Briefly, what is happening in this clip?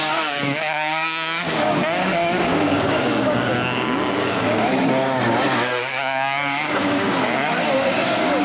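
Several racing motorcycles on a dirt track, their engines revving hard, the pitch climbing and falling again and again as they accelerate and shift, overlapping one another.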